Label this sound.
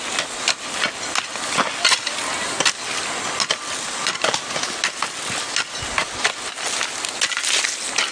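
knocking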